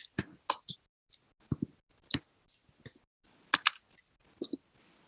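Computer keyboard being typed on: a faint, irregular run of quick key clicks.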